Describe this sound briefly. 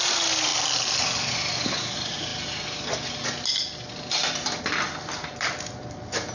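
Angle grinder with a wire cup brush spinning down after being switched off.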